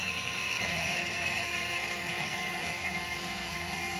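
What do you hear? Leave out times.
Small brushed DC motor resting on a plastic controller case, buzzing the case as it runs.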